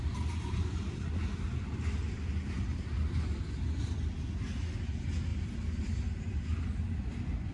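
Train passing: a steady, loud low rumble with faint scattered clicks above it.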